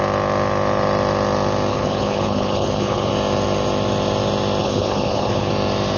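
Compact compressor nebulizer running: a steady electric motor hum with a high hiss over it, driving air through the tubing to make medication mist in the face mask.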